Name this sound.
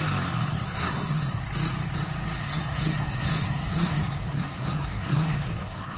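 motorcycle engine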